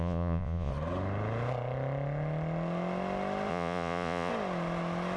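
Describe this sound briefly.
BMW M6 Gran Coupé's 4.4-litre twin-turbo V8 heard at the exhaust while driving: it slows.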